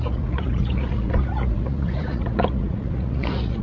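Water lapping against a plastic fishing kayak's hull over a steady low rumble, with a number of light clicks and knocks scattered through.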